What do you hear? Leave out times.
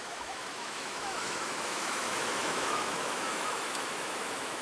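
Sea waves breaking and washing on a beach.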